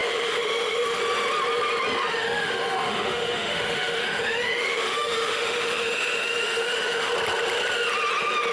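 Battery-powered electric motor and plastic gearing of a Playmobil RC freight locomotive whining as it runs along the track, the whine gliding up and down in pitch a few times as its speed changes.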